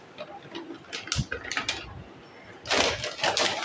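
Plastic flour bag crinkling and rustling as flour is scooped out with a steel cup and tipped into a steel bowl: scattered short crackles, then a denser rustle in the last second.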